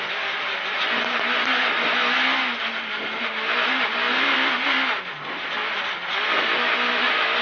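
Suzuki rally car's engine revving hard, heard from inside the cabin, its pitch rising and falling through the gears. The revs drop about five seconds in, then climb again; a few sharp clicks about a second in.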